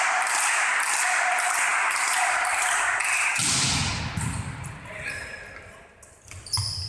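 Rhythmic clapping, about two claps a second, over crowd noise in a sports hall, dying away about three seconds in. Then come volleyball play sounds: shoes squeaking on the court floor and the ball being struck.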